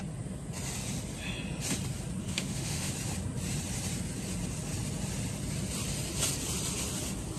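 Steady low rumble of a car's running engine heard from inside the cabin, with a few faint clicks and rustles.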